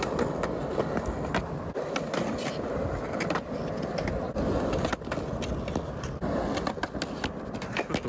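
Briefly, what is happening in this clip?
Skateboard wheels rolling on concrete, with repeated sharp clacks of the tail popping, the board hitting the concrete ledge and landing, and scrapes of the board on the ledge as tricks are tried over and over.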